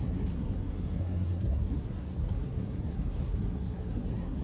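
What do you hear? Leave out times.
Inside a car driving on a wet road in rain: a steady low rumble of tyres and engine with rain on the body, broken by a few short thumps.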